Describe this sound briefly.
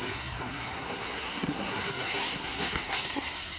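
A horse with a rider wading through a muddy dam, water splashing and churning around it.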